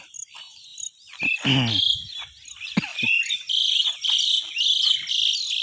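Birds singing and chirping in short repeated phrases, loudest in the second half, over a steady high insect chirp repeating about every half second.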